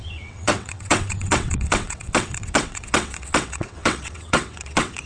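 CO2-powered HK USP airsoft pistol fired in rapid succession, about thirteen sharp, loud shots at a steady pace of two to three a second, starting about half a second in.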